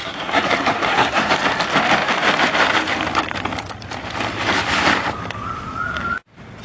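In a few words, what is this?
charcoal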